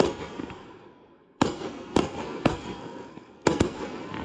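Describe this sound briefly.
Fireworks display.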